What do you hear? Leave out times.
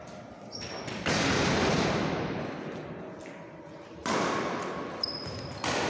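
Badminton rackets hitting a shuttlecock back and forth in a rally, four sharp hits that echo in the large hall, the first the loudest. Two short high squeaks come between the hits.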